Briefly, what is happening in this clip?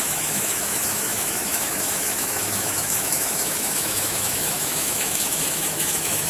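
Steady rushing hiss of water from a koi pond's fountain jets.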